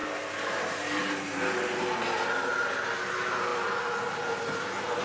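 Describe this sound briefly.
Model Blue Pullman train running round a model railway layout.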